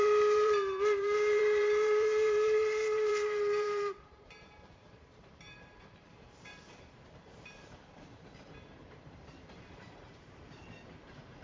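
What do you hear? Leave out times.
Steam locomotive No. 17 "York", a replica Civil War-era 4-4-0, working past with a steady rhythmic exhaust beat.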